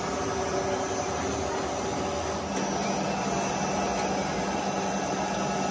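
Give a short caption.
Plastic extruder line running: a steady mechanical hum and whine from the feed motor and extruder drive.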